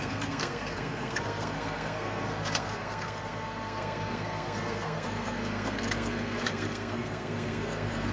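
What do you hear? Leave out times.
Case tractor engine running steadily under load while pulling a 44-disc harrow through tilled ground, with a few sharp clanks now and then.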